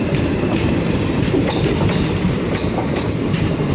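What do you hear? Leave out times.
Superfast express passenger coaches running past at speed on the near track: a steady rumble with wheels clattering rapidly over the rail joints.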